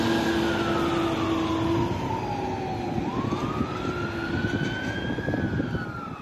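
Fire truck siren in wail mode: a slow rising and falling tone, about two cycles, over the truck's engine and tyre noise, growing fainter as the truck drives away.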